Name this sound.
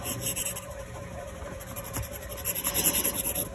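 pencil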